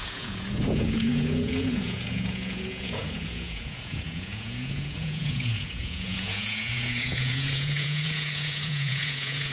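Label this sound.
frying fish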